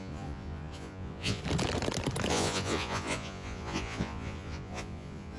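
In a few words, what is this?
rustling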